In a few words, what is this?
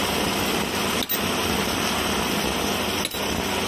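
gas torch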